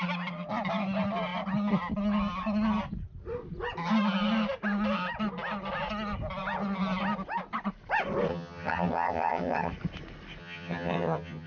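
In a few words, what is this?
goose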